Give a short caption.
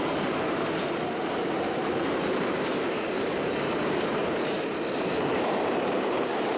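NYC subway trains running through an underground station.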